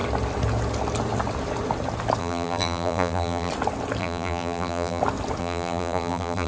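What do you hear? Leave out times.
Thin coconut-milk fish curry gravy boiling in a pan, a steady bubbling with many small irregular pops as bubbles burst on the surface.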